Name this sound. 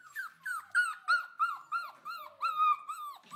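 puppy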